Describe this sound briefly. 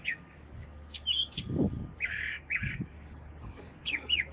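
Brown thrasher singing.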